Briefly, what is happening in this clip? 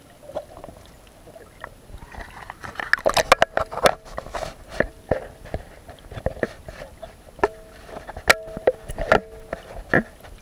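Sea water sloshing and gurgling around a camera held in and out of shallow water, with scattered sharp clicks and knocks.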